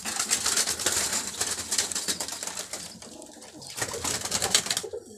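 Domestic pigeon flapping its wings: a fast flutter of wingbeats for about three seconds, then a shorter flutter about four seconds in.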